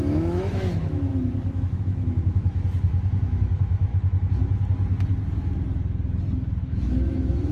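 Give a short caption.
A Suzuki Samurai's small engine revs in about four bursts as it crawls up a rock ledge under load, each rev rising and falling in pitch. Between the revs a steady low engine rumble carries on.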